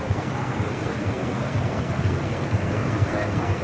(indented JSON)
{
  "title": "Yerevan, Arménie - Republic square",
  "date": "2018-09-01 21:54:00",
  "description": "A walk along the Republic square. Since the revolution, people go out on evening and talk to each other’s. During this time, children play with the fountains, or play with strange blue light small boomerang. Euphoria is especially palpable. Happiness is everywhere, it's a pleasure.",
  "latitude": "40.18",
  "longitude": "44.51",
  "altitude": "997",
  "timezone": "GMT+1"
}